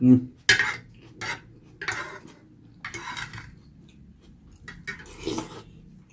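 Metal spoon and fork scraping and clinking against a plate while scooping up a saucy dish, in a string of short, irregular scrapes.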